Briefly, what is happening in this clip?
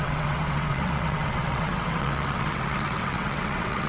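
1995 Ford AeroMax L-9000 truck tractor's diesel engine running as the truck drives on gravel.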